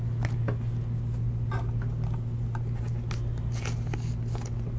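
Panini Prizm die-cut football cards being handled and flipped through in the hands: scattered faint clicks and slides of card stock, over a steady low hum.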